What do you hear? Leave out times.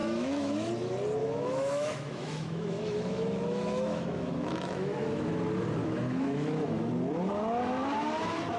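Supercar engines accelerating hard as the cars pull away, one after another: loud, repeated rising engine notes that climb through the revs, drop back at each upshift and climb again, often several cars overlapping.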